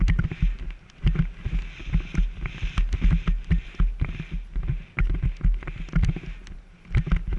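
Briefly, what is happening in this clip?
Horse cantering on grass, picked up by a helmet-mounted camera: a quick, even rhythm of dull hoofbeats with rider and tack moving in time.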